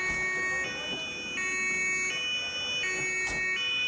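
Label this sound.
siren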